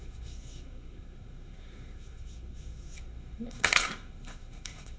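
Knife cutting and scraping lightly through crescent roll dough on a cutting board, with small ticks, then the knife set down on the board with one loud, sharp knock about four seconds in.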